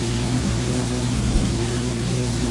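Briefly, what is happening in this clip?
Steady hiss with a low electrical hum from blank videotape playing after the programme has ended.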